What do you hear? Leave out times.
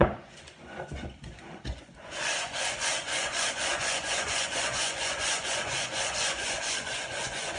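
Sandpaper rubbed by hand over an old wooden table top in rapid back-and-forth strokes, sanding off the discoloured surface layer.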